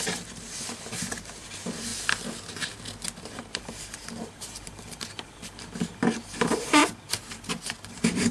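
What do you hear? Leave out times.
A sheet of origami paper being folded and creased by hand: irregular crinkling and rustling as it is handled and pressed flat.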